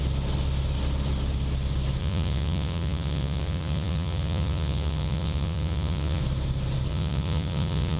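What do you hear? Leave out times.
Engine and propeller of a small single-engine plane droning steadily in flight, heard inside the cockpit as a loud low hum.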